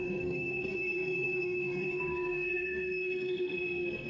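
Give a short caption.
Empty CSX coal hopper cars rolling past, their steel wheels squealing in several steady high tones over a continuous low rumble, the flange squeal of cars taking the curve of a wye.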